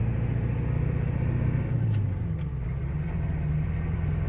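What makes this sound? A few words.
truck engine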